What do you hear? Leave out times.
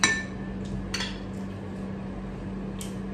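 Eating-by-hand table sounds: a few light clicks and clinks of fingers and dishware as food is picked from a glass bowl and plate.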